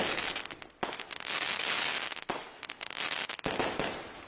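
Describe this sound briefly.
Fireworks display: a dense barrage of shells bursting, many bangs and crackles running close together. The sound cuts off abruptly several times and starts again.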